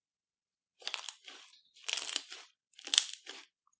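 Fluffy slime crackling and popping as fingers press and squeeze into it. It comes in three short bursts about a second apart, after a silent first second.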